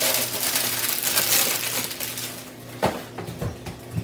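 Plastic shopping bag rustling and crinkling as it is handled for about two seconds, followed by a few light knocks.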